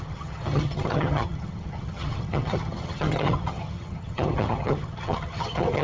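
Black plastic planter tubs being handled and set into holes cut in a plywood shelf: several hollow knocks and short scrapes of plastic on wood, the loudest about half a second in and again past the middle.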